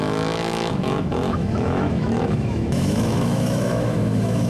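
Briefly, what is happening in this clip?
Off-road vehicle engines (ATV or UTV) running steadily. Their pitch dips and rises a few times with the throttle.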